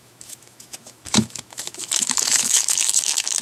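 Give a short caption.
Foil wrapper of a baseball card pack being torn open and crinkled: a sharp snap.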